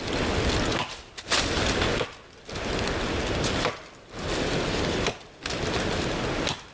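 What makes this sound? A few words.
axe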